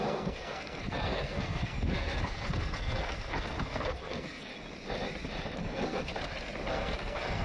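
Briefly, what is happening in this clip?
Mountain bike descending a rough dirt singletrack at speed: tyres rolling over dirt and stones and the bike rattling and knocking over the bumps, with wind buffeting the microphone in gusts.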